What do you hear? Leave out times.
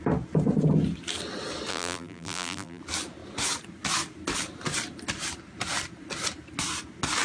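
Spray-paint work on a painting board.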